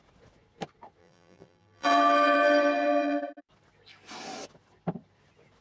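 A loud bell-like ringing tone that fades over about a second and a half, after a small click. It is followed by a short hiss, which fits a whipped cream aerosol can being sprayed, and a soft knock.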